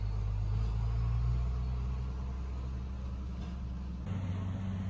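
Steady low drone of an engine running, heard from inside a pickup truck's cab; its tone changes abruptly about four seconds in.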